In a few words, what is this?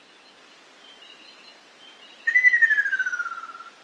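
kingfisher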